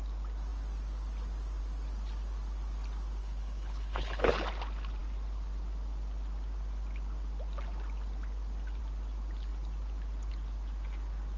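A single short splash in the shallow water about four and a half seconds in, over a steady low rumble, while a hooked carp is played close to the landing net. A few faint ticks.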